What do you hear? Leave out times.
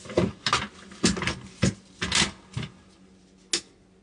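Sharp metal clicks and knocks of a Smith & Wesson M&P15 AR-15 rifle being handled and put back together, its upper receiver being fitted onto the lower.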